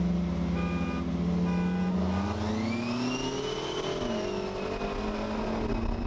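Lifted Chevrolet Silverado's engine heard from inside the cab: it runs steadily at first, then from about two seconds in it revs up hard under full acceleration, with a high whine rising over it. Two short high beeps sound near the start.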